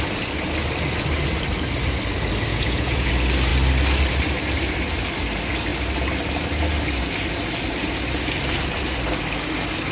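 Water trickling and running in an aquaponic system, with a low rumble underneath that swells about three to four seconds in.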